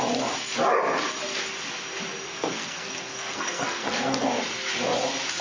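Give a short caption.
Dogs barking and yipping in play.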